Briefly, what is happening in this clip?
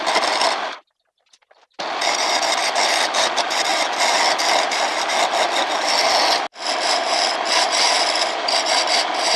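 Turning chisel cutting a spinning maçaranduba hardwood spindle on a wood lathe, a dense scraping, rasping sound.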